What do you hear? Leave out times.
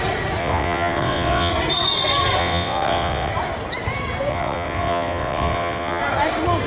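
A basketball bouncing on a hardwood gym floor during play, amid continuous voices in the hall.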